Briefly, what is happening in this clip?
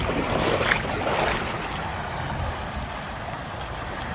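Shallow rocky river running over stones, with the splashing steps of someone wading across through the water.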